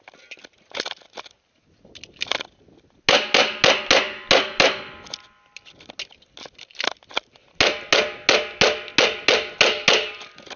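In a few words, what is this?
gunshot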